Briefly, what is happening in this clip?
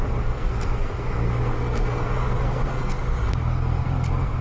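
Yamaha Tracer 900 GT's three-cylinder engine running as the motorcycle rides along and slows down, mixed with wind noise on the camera.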